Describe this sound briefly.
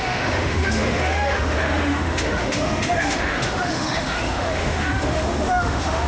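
A crowd of many people shouting and talking over one another, with no single voice clear.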